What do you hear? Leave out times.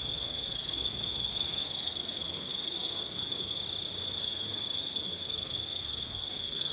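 Crickets chirping in a steady night chorus: a continuous high trill that goes on without a break.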